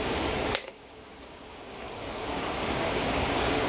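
A single sharp snap about a second in from a hand pop-rivet tool as an aluminium rivet's mandrel breaks off, the rivet now set in the two-part pulley. Under it, a steady rush of wind noise on the microphone, which dips right after the snap and slowly swells back.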